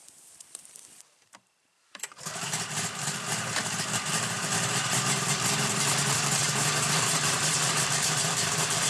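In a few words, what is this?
snowmobile engine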